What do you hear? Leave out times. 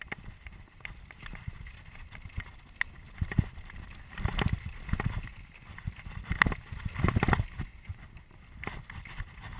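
Trek Remedy 8 full-suspension mountain bike ridden fast down a dirt trail.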